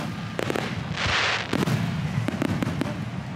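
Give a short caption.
Aerial fireworks shells bursting overhead: bangs with hissing crackle.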